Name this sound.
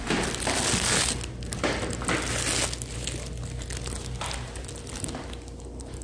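rustling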